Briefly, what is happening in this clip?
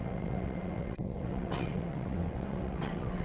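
Keikyu New 1000 series electric train running, heard inside the passenger car: the whine of its Toyo IGBT-VVVF inverter and traction motors over the rumble of wheels on rail.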